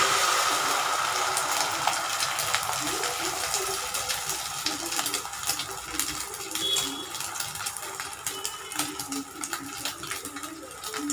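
Beaten egg hitting hot oil in a nonstick kadai and frying: a loud sizzle that starts all at once, full of small pops, then slowly settles to a quieter, steady fry as the omelette sets.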